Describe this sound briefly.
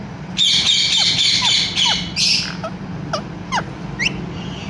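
Indian ringneck parakeets calling.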